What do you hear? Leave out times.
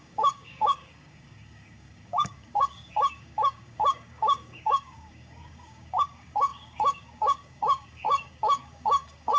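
White-breasted waterhen calling.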